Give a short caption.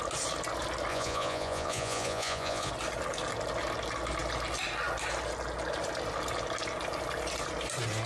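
Metal ladle stirring a thick pork and tomato stew in a stainless steel pot, with scattered clinks and scrapes against the pot over a steady background hum.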